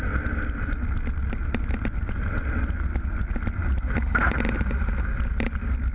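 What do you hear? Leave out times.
Mountain bike riding downhill with a camera on the bike: a steady wind rumble buffeting the microphone and the tyres running over pavement and dirt.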